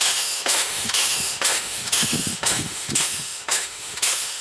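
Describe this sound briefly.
Home-made twin-cylinder compressed-air locomotive, its cylinders made from tractor hydraulic rams and fed through spool valves, exhausting air as it runs.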